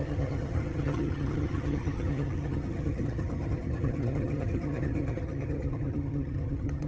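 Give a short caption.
A 383 cubic-inch small-block stroker V8 idling steadily through Flowmaster mufflers.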